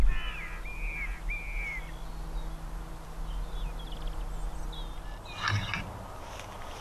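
A bird gives three short, harsh, crow-like calls in quick succession, over a low rumble of wind on the microphone. About five and a half seconds in there is a brief clatter as a tripod is handled.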